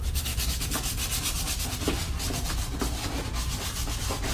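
Small brush scrubbing cleaner into a black leather boot, in rapid, even back-and-forth strokes.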